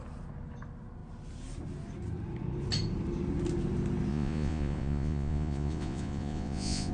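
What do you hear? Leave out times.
City bus heard from inside the cabin, its engine rumbling and whining as it pulls away.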